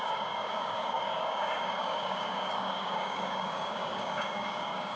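H0e narrow-gauge model train running along the track: a steady high whine from the locomotive motors over an even rolling hiss of the wheels, with a couple of faint clicks.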